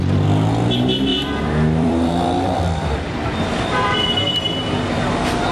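Street traffic with a vehicle engine running and car horns tooting, along with some voices.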